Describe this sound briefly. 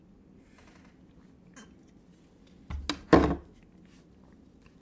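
Drinking from a soda can at the microphone: faint sips and swallows.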